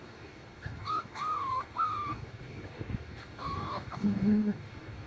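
Siberian husky puppies whimpering: four high-pitched whines, each rising and then held, between about a half and three and a half seconds in, followed near the end by a louder, lower-pitched call.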